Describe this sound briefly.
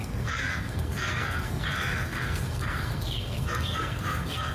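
Birds giving repeated short calls in clusters over a faint, steady low rumble.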